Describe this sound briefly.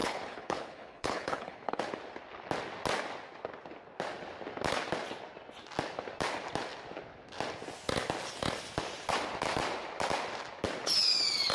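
Aerial fireworks going off in rapid succession: a dense run of sharp bangs and crackling bursts.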